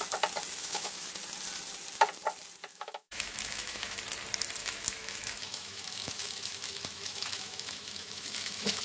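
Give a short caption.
Fried rice sizzling in a non-stick frying pan as it is stirred and turned with a wooden spatula.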